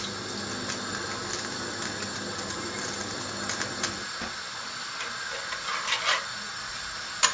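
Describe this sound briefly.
Pieces of boiled pig-head skin frying in soy-based sauce in a pan.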